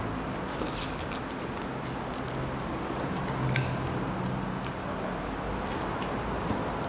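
Steady low hiss, with one small metallic clink about three and a half seconds in from a cigarette lighter being readied to light a cigarette.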